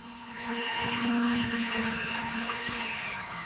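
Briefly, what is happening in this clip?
Handheld electric power tool working a wooden board.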